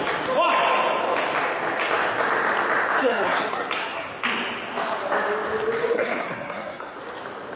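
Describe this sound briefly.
A table tennis ball being struck by rubber-faced rackets and bouncing on the table during rallies: a string of sharp clicks and pings. It plays in a large sports hall with people talking in the background.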